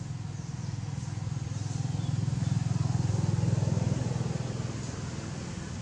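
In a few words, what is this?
vehicle engine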